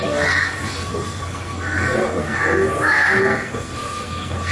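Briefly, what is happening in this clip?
Crows cawing in a series of short, faint calls.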